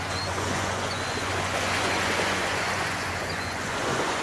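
Soft, steady wash of shallow seawater on a sandy beach at low tide, with a few faint, short high chirps.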